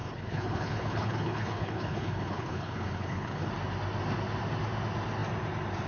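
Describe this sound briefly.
Diesel engine of a heavy tracked log-carrying machine running under load.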